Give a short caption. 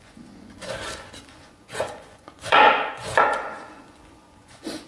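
Chef's knife cutting the brown eyes out of a peeled pineapple on a wooden cutting board.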